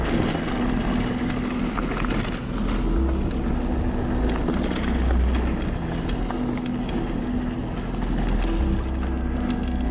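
Mountain bike descending a dirt trail at speed: wind rushing over the microphone, tyres rumbling on the ground, and the frame and parts rattling and knocking over bumps.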